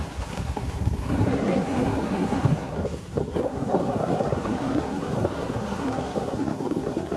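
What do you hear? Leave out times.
Wind buffeting the microphone, mixed with the hiss and scrape of skis sliding over packed snow as the skier follows downhill.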